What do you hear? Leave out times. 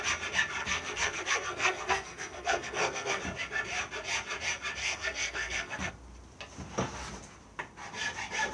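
Hand file rubbing on a carved wooden woodcock head, in spells of quick back-and-forth strokes with short pauses between, shaping the wood and taking its square edges off.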